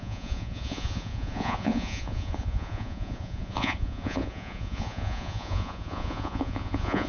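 Cardboard smartphone box being handled and its inner tray slid out of the sleeve: scattered light taps and knocks with soft scraping of cardboard, the sharpest tap about one and a half seconds in.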